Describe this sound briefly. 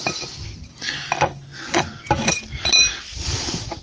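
A metal trowel scraping and clinking, several sharp metallic clinks with a short ring, as cement is packed around a timber newel post in its hole.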